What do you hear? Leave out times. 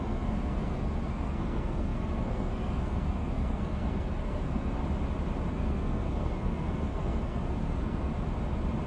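Steady airliner cabin noise of a Boeing 777-300ER in flight, a broad hum of engines and airflow.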